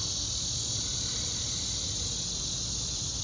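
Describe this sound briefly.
A steady, high-pitched chorus of insects trilling outdoors, with a faint low background rumble.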